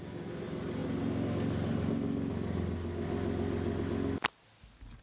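Pickup truck engine running with a steady low hum that builds up over the first second, then cuts off abruptly with a sharp knock about four and a half seconds in.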